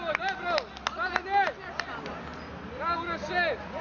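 Voices shouting short calls on a football pitch, in a quick run of calls over the first two seconds and another burst about three seconds in, with a few sharp knocks among them.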